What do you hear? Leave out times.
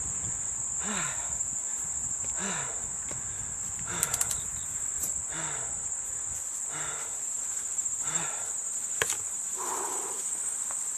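Steady high chirring of crickets, with a person's heavy breathing over it.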